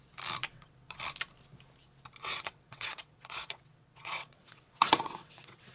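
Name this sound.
tape runner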